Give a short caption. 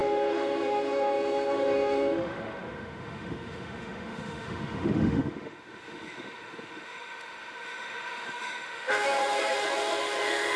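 Union Pacific freight train's locomotive horn blowing a chord.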